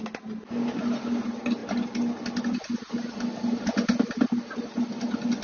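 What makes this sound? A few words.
whisk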